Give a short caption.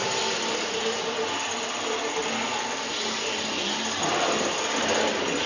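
Model trains running on the layout: a steady whir of small electric locomotive motors, with wheels running on the track.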